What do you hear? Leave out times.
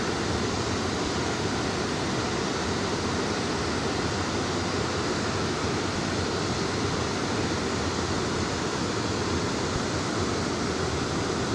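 Steady rush of flowing stream water, an even hiss at a constant level.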